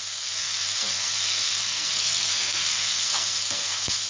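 Onions and freshly added tomato pieces sizzling in hot oil in a nonstick kadhai while being stirred with a wooden slotted spatula. A single sharp knock comes about four seconds in.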